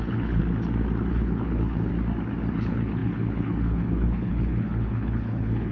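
A river boat's engine runs at a steady pitch, a low hum that holds through the whole stretch, with wind buffeting the microphone.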